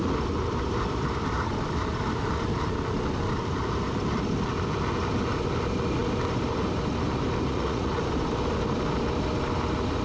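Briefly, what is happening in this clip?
A road vehicle driving at a steady pace: an even, unbroken rush of engine, road and wind noise with no revving or shifting heard.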